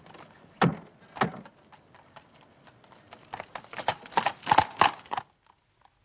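Horse's hooves clip-clopping as a horse-drawn cab sets off, the strikes coming thicker and faster toward the end. The hoofbeats stop suddenly about five and a half seconds in.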